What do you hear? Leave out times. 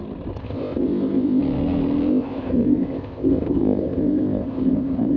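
Dirt bike engine revving in repeated bursts, its pitch rising and falling as it works over rocks, with clattering from the trail.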